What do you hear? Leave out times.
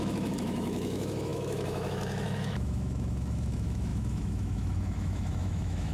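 Formula Offroad buggy's engine running hard and loud under full throttle.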